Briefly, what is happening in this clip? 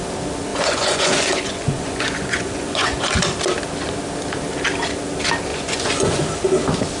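Crisp cos lettuce leaves rustling and crackling as they are handled and laid one by one on a ceramic plate, in short scattered bursts.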